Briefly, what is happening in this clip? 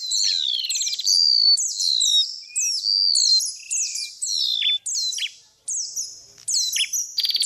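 Bird-lure recording of small songbirds calling without a break: golden-bellied gerygone (remetuk laut), white-eye (pleci) and red-headed prenjak voices layered together. It is a dense mix of quick, high, descending whistles and rapid chattering trills, played as a lure to draw wild birds in.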